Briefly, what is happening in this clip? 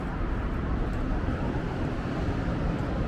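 Steady low rumble of city background noise, with faint light ticks now and then.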